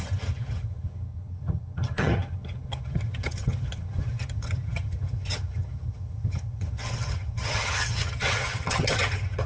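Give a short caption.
Handling noise on a concrete walkway.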